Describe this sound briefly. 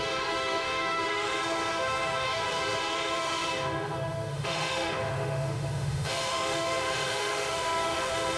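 Diesel locomotive air horn on a pair of Union Pacific SD70Ms, sounding several blasts with a short one among them.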